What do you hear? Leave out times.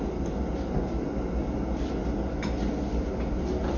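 Steady low hum of room tone.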